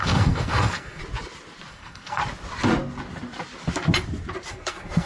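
A Winnerwell tent stove being unpacked from its duffel bag: rustling of the bag, with scattered knocks and clinks of its sheet-metal pieces, the sharpest clank about two and a half seconds in.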